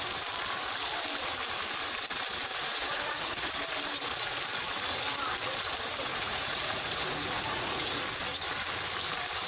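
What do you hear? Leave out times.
Chicken pieces and grated ginger boiling in water in a pot on a gas stove: a steady bubbling hiss, with a couple of faint taps.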